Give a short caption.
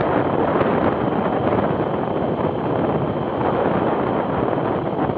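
Steady rush of wind over the microphone of a camera travelling along a road, with vehicle and road noise underneath.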